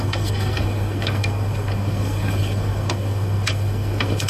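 Torque wrench ratcheting on the coolant flange's small bolts: scattered sharp metallic clicks, then a quick run of about four clicks near the end, over a steady low hum.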